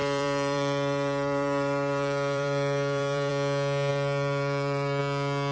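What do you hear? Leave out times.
Ship's horn on the container ship Songa Iridium sounding one long, unbroken, deep blast. A continuous horn blast like this is a distress or danger warning, here from a ship drifting ashore after a mechanical failure.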